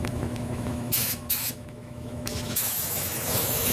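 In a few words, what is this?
spray gun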